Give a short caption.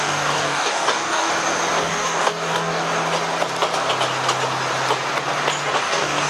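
Kominato Railway KiHa 200 diesel railcar running, heard from on board by the open side window: a steady diesel engine note that steps up and down in pitch.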